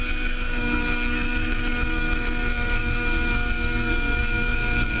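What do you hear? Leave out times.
Ski-Doo MXZ 600 snowmobile engine held at high, steady revs as the sled skims across open water.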